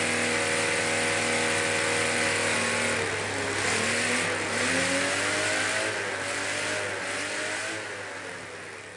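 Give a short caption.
An 87 cc air-cooled model V12 engine on methanol–nitromethane fuel, running and revving up and down.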